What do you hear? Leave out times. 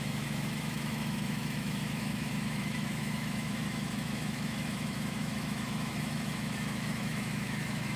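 Small single-cylinder stationary diesel engine running steadily, driving a grinding mill as peanuts, chillies and garlic are fed into its hopper.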